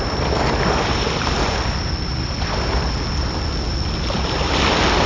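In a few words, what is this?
waves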